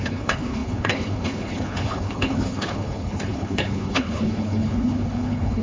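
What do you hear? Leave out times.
Street-food market ambience: scattered clinks and knocks, as of cooking utensils, over a steady low hum.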